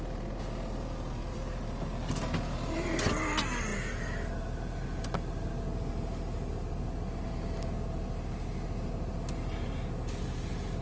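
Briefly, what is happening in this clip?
Cummins six-cylinder diesel engine of a 2013 Stallion 42-passenger bus idling steadily with the bus standing still.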